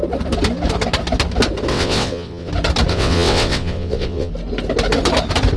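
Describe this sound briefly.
Domestic pigeons cooing in a flock, with repeated bursts of wing flapping as birds flutter up.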